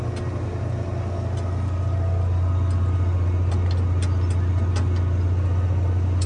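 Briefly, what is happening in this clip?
Oliver farm tractor engine running steadily while it pulls a wheel hay rake, a loud low drone.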